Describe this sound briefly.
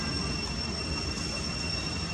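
Steady high-pitched drone of insects in the forest canopy, held on two unchanging pitches over an even background hiss.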